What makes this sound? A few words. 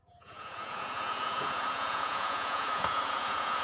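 electric drill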